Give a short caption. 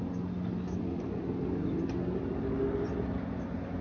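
A motor engine running with a steady hum.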